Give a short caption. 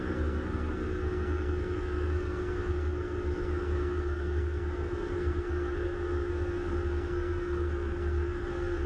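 Gyroplane's engine and propeller droning steadily in flight, heard from a camera mounted on the aircraft, with a heavy low rumble.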